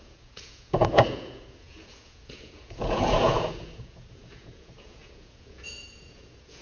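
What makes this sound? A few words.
knocks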